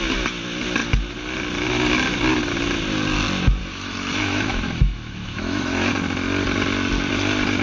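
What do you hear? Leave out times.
Racing ATV engine revving hard and easing off again and again, its pitch climbing and dropping as it accelerates and backs off. A few sharp knocks come in the later part.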